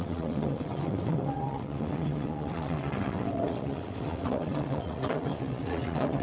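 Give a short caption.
A train running on rails, a steady rumble, with a few short faint higher tones over it.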